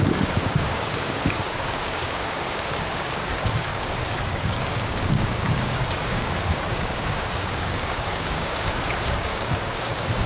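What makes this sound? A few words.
thunderstorm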